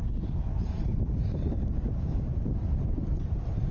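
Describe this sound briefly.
Strong gusty wind of up to about 50 mph blowing across the phone's microphone: a loud, continuous low rumble of wind noise.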